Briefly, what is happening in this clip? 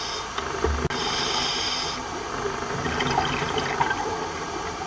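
Scuba diver breathing through a regulator underwater: a hiss with each inhalation, alternating with the bubbling gurgle of exhaled air, repeating over several breaths.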